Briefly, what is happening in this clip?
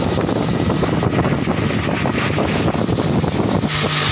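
Speedboat's outboard motor running steadily with the boat under way.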